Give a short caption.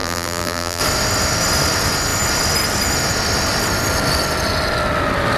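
Onboard sound of an FPV radio-controlled model aircraft in flight: the motor and propeller whine, its pitch drifting slowly up and down, over a heavy rush of wind on the onboard camera's microphone.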